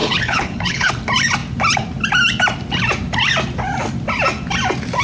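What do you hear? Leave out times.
African grey parrot chattering softly to itself: a continuous run of short clicks mixed with brief squeaky chirps.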